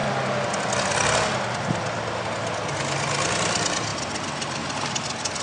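Hough payloader's engine idling, fairly quiet, with scattered light clicks in the second half.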